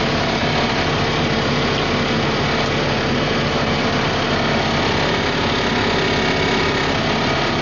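A pot of vegetable soup boiling on an induction cooktop, a steady bubbling rumble and hiss.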